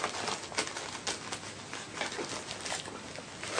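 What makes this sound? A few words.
paper rustling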